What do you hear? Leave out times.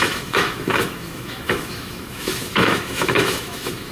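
Brown paper cat tunnel rustling and crinkling, with irregular soft knocks, as a cat moves about inside it.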